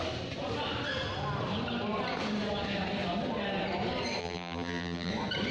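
Badminton doubles rally in a large echoing hall: a sharp racket strike on the shuttlecock at the start and another near the end, with voices carrying throughout.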